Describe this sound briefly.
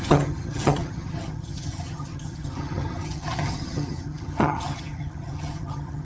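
A butcher's knife slicing through beef steaks on a wooden chopping board.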